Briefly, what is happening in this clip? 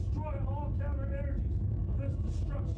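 Indistinct voices talking throughout, over a steady low rumble.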